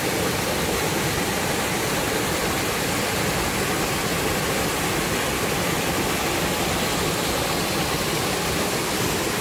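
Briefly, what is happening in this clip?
Steady hiss of water running over rock from small waterfall cascades.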